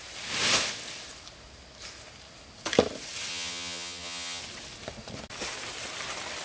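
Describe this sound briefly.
Fern fronds and leafy undergrowth rustling as they are carried and handled.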